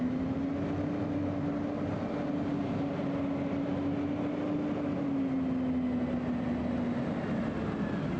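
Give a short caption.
McNeilus AutoReach automated side-loader garbage truck driving.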